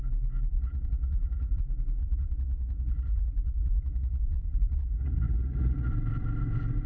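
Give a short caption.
Polaris RZR 1000 XP side-by-side's twin-cylinder engine running at low revs.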